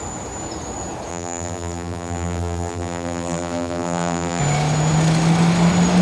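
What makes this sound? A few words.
e-bike hub motor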